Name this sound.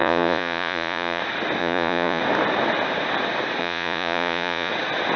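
waterslide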